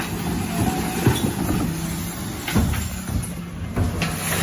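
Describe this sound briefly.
Dennis Elite 6 refuse lorry running with its hydraulics working as the Terberg lifters raise and tip wheelie bins into the rear hopper, with a steady low hum under repeated clattering and rattling of bins and recycling falling in.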